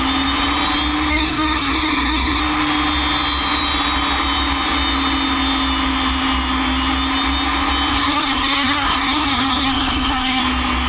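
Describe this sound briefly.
BAC Strikemaster's Rolls-Royce Viper turbojet running steadily, heard from inside the cockpit: a loud rushing noise with whining tones that drift slowly up and down in pitch.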